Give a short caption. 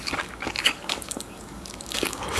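Close-miked eating of grilled lobster meat under melted raclette cheese: biting and chewing as a dense run of small mouth clicks.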